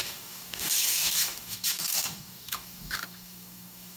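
Handling noise: a short rustle about half a second in, then a few light clicks and taps, over a faint steady hum.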